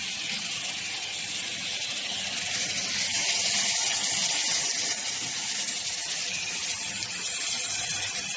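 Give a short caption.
Round bottle washing machine running.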